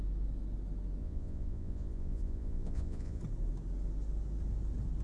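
Automatic car wash heard from inside the car: a steady low rumble of the rotating brushes and water working over the car body, with a few light ticks about halfway through.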